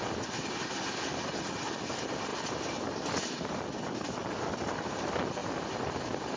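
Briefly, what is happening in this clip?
Passenger train running at speed, heard from an open door or window: a steady rumble and rush of wheels on rails and passing air.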